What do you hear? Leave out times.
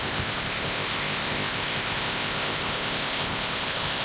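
The Iguazu Falls pouring into the river below: a steady, unbroken rush of falling and churning water.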